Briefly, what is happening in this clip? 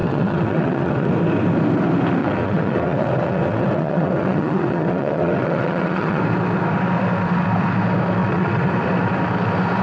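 Diesel generator running steadily: a loud, even engine drone with a strong low hum.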